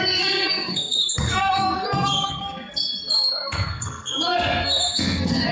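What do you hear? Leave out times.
Basketball game sounds in a large, echoing gym: the ball bouncing on the hardwood floor, short high squeaks of sneakers, and players and coaches shouting, with no clear words.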